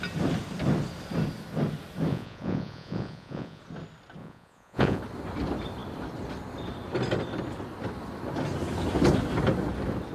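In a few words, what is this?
steam train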